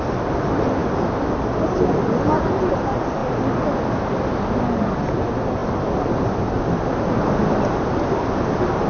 just 7 minuts on the Jurmala beach in september
12 September, 15:40